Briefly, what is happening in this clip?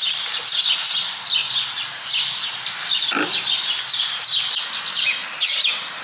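Small songbirds chirping rapidly and continuously, many short high chirps overlapping.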